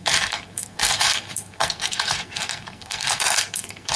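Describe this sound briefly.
Plastic pony beads clicking and rattling as handfuls are scooped from a loose heap and dropped into the compartments of a plastic organiser box. It comes in scattered bursts of clatter.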